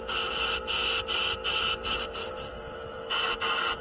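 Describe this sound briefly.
Sandblast cabinet's blast gun hissing in repeated bursts, short and longer, as the trigger is pulled and released, blasting rust off small toy-truck parts.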